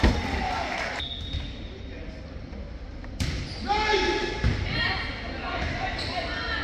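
Volleyball rally: a few sharp hits of hands on the ball, seconds apart, with players and spectators shouting and calling, echoing in a large gym.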